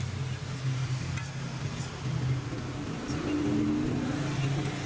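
A motor engine running steadily with a low hum, and a brief higher tone about three and a half seconds in.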